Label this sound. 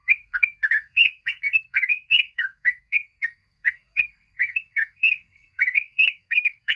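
bulbul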